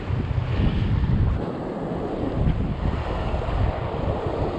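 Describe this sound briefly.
Sea waves breaking and washing over shoreline rocks, with wind buffeting the microphone.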